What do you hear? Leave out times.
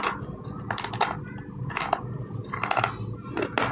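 Slate pencils being bitten and crunched: a few scattered sharp clicks.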